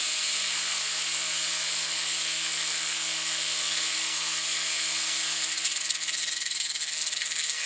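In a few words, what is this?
angle grinder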